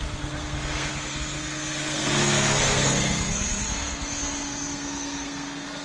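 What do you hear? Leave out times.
Electric Diabolo 550 RC helicopter's rotor and motor whirring in aerobatic flight.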